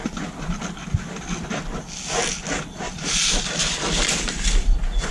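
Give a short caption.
Close rustling of a folded paper seed packet and a plastic strip being handled.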